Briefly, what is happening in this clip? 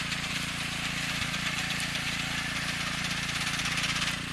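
Small Honda engine of a VST Shakti 5PR walk-behind paddy reaper running steadily under load while it cuts rice stalks.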